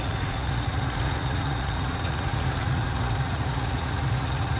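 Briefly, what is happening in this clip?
Mother cat purring steadily as she nurses her kittens, a low continuous rumble.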